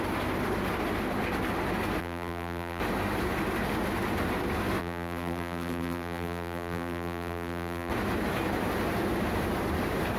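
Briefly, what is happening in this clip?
Plastic-bottle crushing machine running with a steady, loud mechanical clatter as its rotor crushes plastic bottles.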